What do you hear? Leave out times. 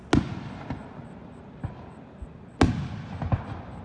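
Aerial firework shells bursting.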